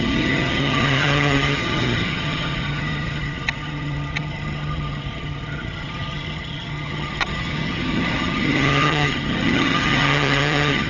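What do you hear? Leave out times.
Dirt bike engine running, its pitch rising and falling repeatedly as the throttle is opened and rolled off over rough sandy and rocky ground.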